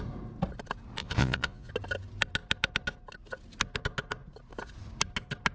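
Sharp knocks in quick runs: a wooden block being hammered down onto the pistons of the Mack's Magnadyne flathead inline-six to free them. The rusted pistons stay seized in their bores and the engine is locked up.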